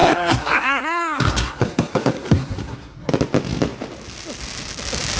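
Consumer aerial fireworks going off. In the first second or so several whistles rise and fall together, then a fast string of launch thumps and bursting reports follows. Near the end comes a steady crackling hiss of crackling stars.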